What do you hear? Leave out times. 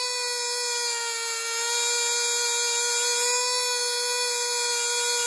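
Handheld rotary tool spinning a small sanding/polishing bit against the gun's body to smooth a rough cut: a steady high whine.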